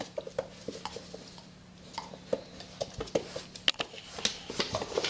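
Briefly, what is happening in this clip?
A groundhog and a dog play-wrestling.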